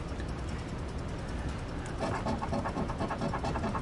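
A coin scratching the coating off a lottery scratch ticket: faint at first, then from about halfway in a run of rapid, even back-and-forth strokes.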